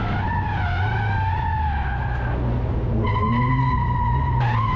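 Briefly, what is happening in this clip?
Drift car engine heard from inside the cabin, revving up and down hard through a drift run as the tyres skid and squeal.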